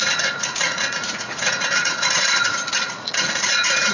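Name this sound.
chain-link fence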